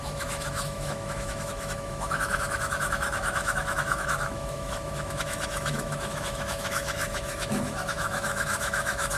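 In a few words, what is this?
toothbrush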